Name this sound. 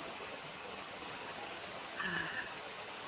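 insects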